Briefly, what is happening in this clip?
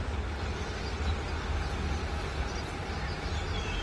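Diesel-electric locomotive engine running steadily with a deep low rumble and a few steady humming tones above it.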